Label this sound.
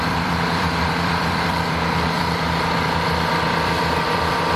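tractor engine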